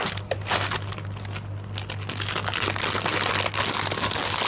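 Thin plastic packaging crinkling and crackling as a squishy toy is handled and unwrapped: scattered crackles at first, then a dense, louder crinkling through the second half.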